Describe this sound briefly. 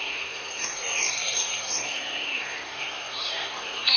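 Wild birds calling in a forest over a faint steady outdoor hiss.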